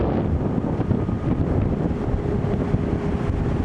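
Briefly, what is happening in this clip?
Tour boat's engine running steadily, heard from the open stern.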